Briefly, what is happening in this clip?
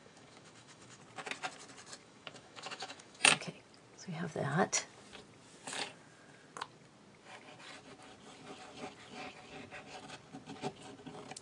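Paper being rubbed, creased and pressed by hand as a glued cover is folded around a miniature book, with scattered soft clicks and a few louder scrapes.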